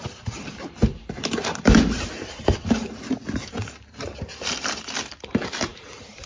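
Cardboard box being opened by hand: flaps and tape tearing and the plastic air-cushion packing inside crinkling in irregular bursts. A louder thump comes about two seconds in.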